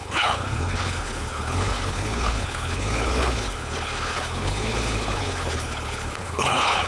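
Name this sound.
motorcycle engine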